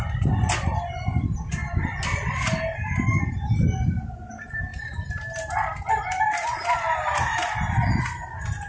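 Birds calling in the background, with one longer call from about five and a half to seven seconds in, over low rumbling noise and occasional knocks.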